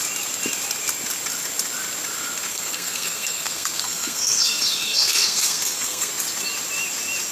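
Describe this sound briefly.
Rabbits munching fresh greens, with small scattered clicks of chewing and tearing leaves.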